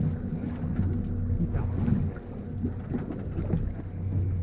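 Fishing boat's engine running steadily at low speed, a constant low hum, with wind buffeting the microphone.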